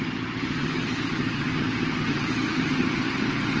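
A steady, low engine hum running at a constant speed, with a fine rapid pulse, over a continuous background of outdoor noise.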